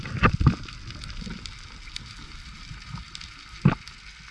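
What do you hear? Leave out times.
Underwater sound picked up by a head-mounted GoPro as a spearfisher dives.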